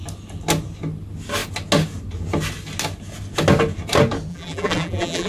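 Motherboard mounting screws being fitted and tightened into the case standoffs: an irregular run of small clicks and taps, one or two a second, a few of them sharper and louder.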